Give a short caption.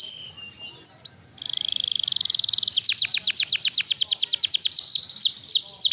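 Domestic canary singing.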